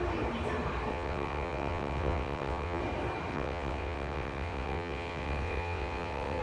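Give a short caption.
Tokyo Metro Chiyoda Line subway train running, heard from inside the car: a steady rumble of wheels on rail under a motor whine that slowly shifts in pitch.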